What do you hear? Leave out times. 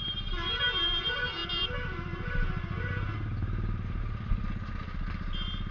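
Royal Enfield 500cc single-cylinder motorcycle engine running at low speed, with vehicle horns blaring over it.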